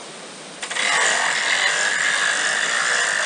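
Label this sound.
motorhome engine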